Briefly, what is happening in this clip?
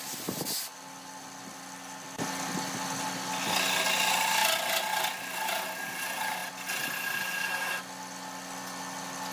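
Electric wood lathe running with a steady motor hum while a gouge cuts into the spinning wooden bowl, a scraping hiss of shavings coming off.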